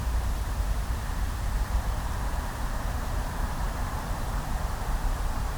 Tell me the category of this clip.
Soundscapes > Nature